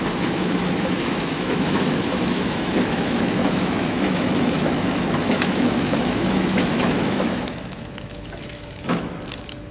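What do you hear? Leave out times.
A horizontal flow-wrapping machine running with a loud, steady mechanical noise.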